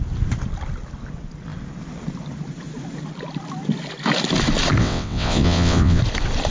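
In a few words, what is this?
fish splashing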